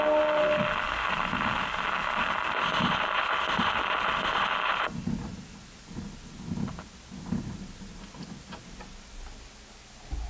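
The final note of a 78 rpm record on an acoustic Columbia Grafonola fades out about half a second in. The needle then rides the run-out groove, giving surface hiss with a soft swish repeating about once a revolution. The hiss cuts off suddenly about halfway through as the tone arm is lifted from the record, leaving only a few faint knocks as the arm is handled.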